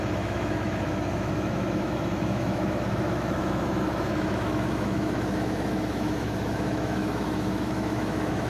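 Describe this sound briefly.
Tractor engine running steadily while the tractor pulls a tillage implement through corn stubble, heard from on the tractor.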